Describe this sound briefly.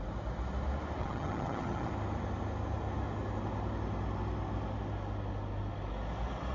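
Caterpillar 988H wheel loader's six-cylinder diesel engine running under load as the machine drives and manoeuvres.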